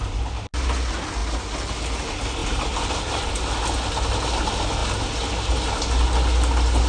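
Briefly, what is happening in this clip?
Light rain falling steadily, with fine pattering drops over a low rumble.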